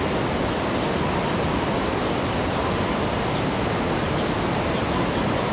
Beside farmland, Cicada sounds, Birds singing, Insects sounds, The sound of water streams
Zoom H2n MS+XY